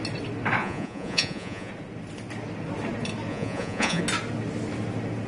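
Metal serving tongs clinking against a ceramic plate a few times as garnish is set down, the sharpest clink about a second in, over a steady low background hum.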